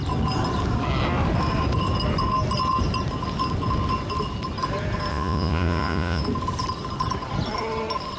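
Sheep bleating, several separate calls from the flock, some higher-pitched than others. Underneath is a low rumble of wind on the microphone.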